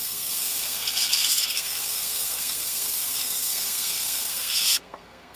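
Airbrush spraying pearl white paint in a steady hiss of air, which cuts off abruptly about four and a half seconds in.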